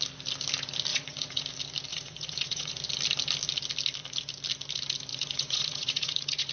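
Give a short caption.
Tempering spices sizzling and crackling in hot oil in a clay pot: a steady crackle of fine pops over a hiss, with a faint steady low hum underneath.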